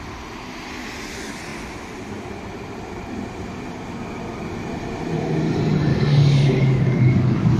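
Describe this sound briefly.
Steady city street background.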